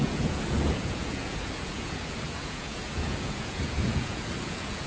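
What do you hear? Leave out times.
Heavy rain pouring and strong gusting wind of a downburst thunderstorm, with uneven low surges throughout.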